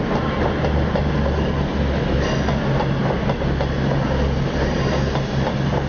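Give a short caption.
CrossCountry diesel multiple unit running close by along a station platform.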